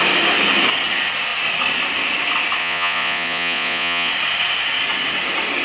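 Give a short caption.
Turntable drawing machine running.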